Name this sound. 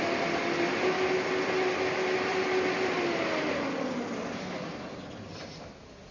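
paper machine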